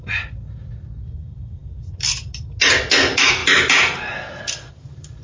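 A hand wrench clinking against metal hardware at the rear axle and brake backing plate of a 1960 GMC truck: a quick run of about six sharp metallic clinks, about four a second, starting about two seconds in, with one more near the end.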